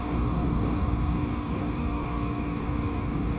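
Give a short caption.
Kawasaki Ninja 300's parallel-twin engine running at a steady cruise, heard from the rider's position with wind rushing over the microphone.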